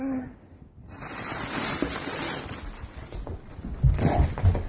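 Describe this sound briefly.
Cellophane wrapping on a large wicker basket crinkling and rustling as it is grabbed and handled.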